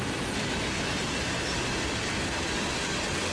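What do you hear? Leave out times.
CSX freight train cars, covered hoppers, tank cars and gondolas, rolling steadily past with their wheels running on the rails.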